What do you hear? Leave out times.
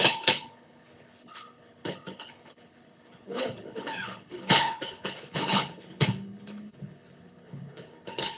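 Heavy steel Dana 30 front axle clanking and knocking against steel jack stands and a floor jack as it is set down and shifted into place, the metal ringing briefly after each hit.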